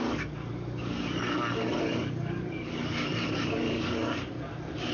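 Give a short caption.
Electric coconut grater with its motor humming steadily, rasping loudly each time a coconut half is pressed against its spinning serrated head.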